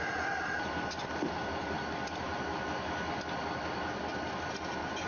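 Diesel locomotives idling: a steady, evenly pulsing low engine rumble with a thin steady whine over it and a few faint clicks.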